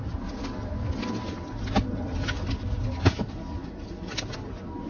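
Glossy magazines shuffled and flipped in a plastic storage tub, with two sharp clicks about two and three seconds in, over a low rumble of outdoor background noise.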